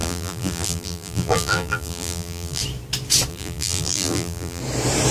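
Hands handling trading cards and a metal Pokémon card tin: scattered light clicks and taps, then a rustling scrape that swells near the end as the tin is slid and picked up.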